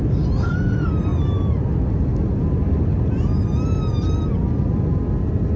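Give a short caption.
Airbus A320 cabin during takeoff and initial climb: the engines at takeoff power and the rushing airflow make a loud, steady roar. A few short, high-pitched wailing cries rise and fall faintly over the roar.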